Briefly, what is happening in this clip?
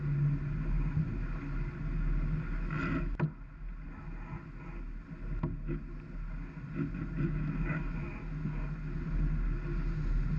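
Wind on the microphone and water rushing along the hull of a J/70 sailboat sailing downwind at 13 to 14 knots: a loud, steady rushing noise with a steady hum beneath it and several brief louder hits.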